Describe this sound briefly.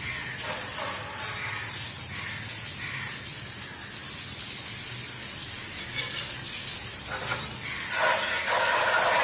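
Water spraying from a plastic hand-held hose spray gun onto a motorcycle: a steady hiss with splashing.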